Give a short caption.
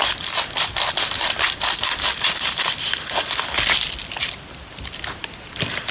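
Crinkling and crackling of a white plastic packaging pouch as it is handled and turned over by hand.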